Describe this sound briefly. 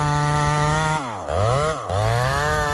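Ported Homelite two-stroke chainsaw with a simple straight-out muffler, cutting through a log at full throttle, the revs sagging and recovering under load.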